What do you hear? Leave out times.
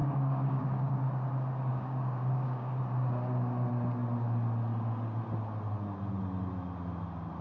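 Four-cylinder car engine heard from inside the cabin, running steadily with its note slowly dropping in pitch and getting quieter as the car eases off.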